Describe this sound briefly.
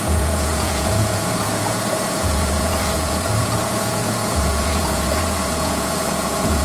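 Small three-cylinder car engine idling with the air conditioning running while R134a refrigerant is charged through the low side.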